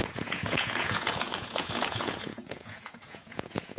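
Thick batter being stirred by hand in a metal bowl: wet squelching with irregular clicks and knocks of the utensil against the bowl. The stirring thins out after about three seconds, with a few sharper knocks near the end.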